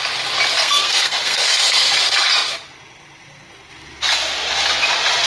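Plastic garbage bags being handled: rustling with light clinks from the contents. The sound drops away for about a second and a half partway through.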